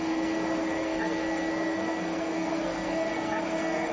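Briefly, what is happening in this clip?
Steady machine hum, like a small fan or heater running.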